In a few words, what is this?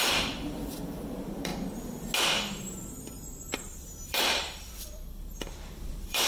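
rubber mallet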